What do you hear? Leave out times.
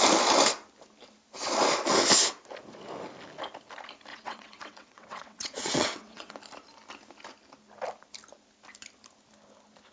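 Close-miked eating of jjajang noodles.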